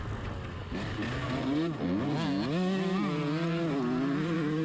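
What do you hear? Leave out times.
A 125cc motocross bike's engine heard close up on board, revving up and falling off again and again as the rider works the throttle and shifts around the track.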